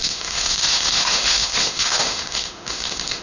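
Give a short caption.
Foil trading-card pack wrapper being crinkled and torn open by hand.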